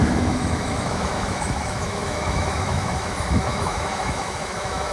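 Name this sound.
train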